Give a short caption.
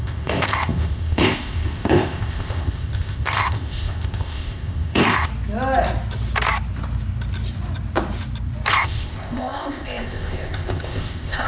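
Sharp snaps and slaps from a karate form's punches, kicks and stances, about a dozen irregularly spaced strikes, over a steady low hum of the room.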